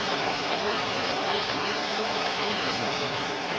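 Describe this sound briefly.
Large arena crowd cheering in a steady, unbroken wash of noise, celebrating the home team's series-clinching win.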